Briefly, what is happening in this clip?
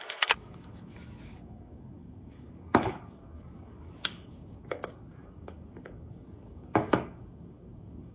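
Kraft paper packing crinkling and a paperboard box being opened, in two spells of dense crackling.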